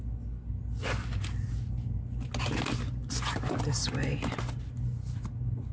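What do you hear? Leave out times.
A snap-off utility knife cutting through a hardback book cover's board and spine along a ruler: scattered clicks and scrapes.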